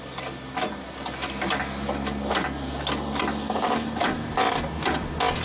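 Irregular metallic clicks and creaks from a hydraulic engine crane and its chain as an engine is hoisted out of a car's engine bay, coming more often from about half a second in. A steady low hum runs underneath.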